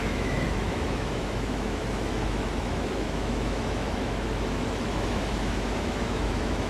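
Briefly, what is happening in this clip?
Steady rushing noise like wind on the microphone.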